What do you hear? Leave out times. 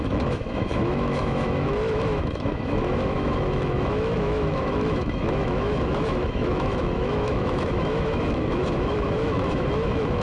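Off-road race truck driven hard over a rough desert track, heard from inside the cab. The engine rises and falls in pitch over loud road and chassis rattle, with scattered knocks from the bumps.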